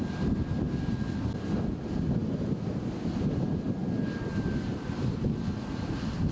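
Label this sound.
excavator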